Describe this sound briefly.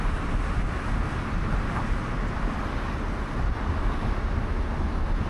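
A car being driven on city roads: steady road and engine noise with surrounding traffic.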